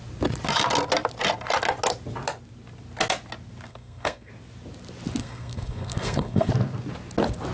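Handling noise: a run of irregular clicks, knocks and rubbing as the recording phone is moved around and brushes against things. The clicks are densest in the first couple of seconds, then come singly.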